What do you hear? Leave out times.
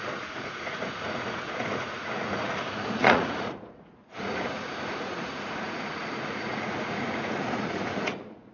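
A power drill driving a screw into corrugated metal roofing.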